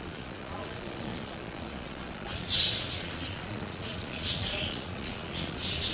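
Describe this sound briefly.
Wet bird seed and water poured from a plastic tub through a wooden-framed mesh sieve, splashing and draining, to rinse the dirt out of the seed.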